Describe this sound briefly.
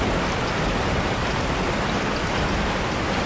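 Steady rain, a dense even hiss of falling drops.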